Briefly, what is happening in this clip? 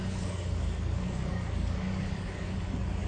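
Steady low rumble of a car's engine, heard from inside the cabin.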